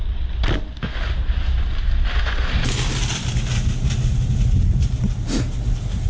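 Wind buffeting the microphone as a steady low rumble, with a sharp click about half a second in and another near the end.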